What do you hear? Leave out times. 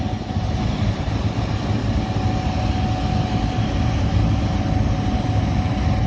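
Gleaner S67 combine harvester running steadily while harvesting soybeans: a constant low engine drone with a faint steady whine above it.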